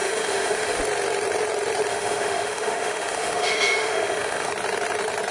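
Homemade plastic-bottle fake silencer on a bicycle's spinning rear wheel, being struck by the spokes to give a steady, engine-like rattling buzz meant to imitate a motorcycle. It cuts off suddenly near the end.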